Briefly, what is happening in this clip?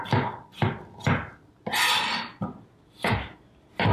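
Kitchen knife dicing apple on a cutting board.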